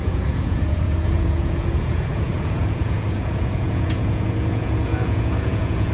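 Scania K280UB bus under way, heard from inside the passenger cabin: its 9.3-litre five-cylinder Scania DC9 diesel and ZF Ecomat six-speed automatic gearbox give a steady low drone with a faint whining tone above it. Two brief rattles come through, about four seconds in and near the end.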